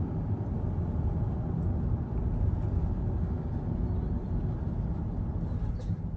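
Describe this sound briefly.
Steady road and engine noise inside the cabin of a moving taxi: a low rumble.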